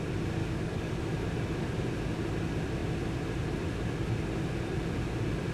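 Steady car-cabin noise: the engine running and the air-conditioning fan blowing, an even hum with a few steady low tones.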